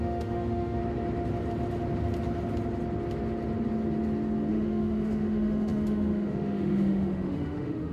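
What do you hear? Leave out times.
Scania K230UB bus's five-cylinder diesel and ZF automatic gearbox running, heard from inside the passenger cabin, with a steady droning whine.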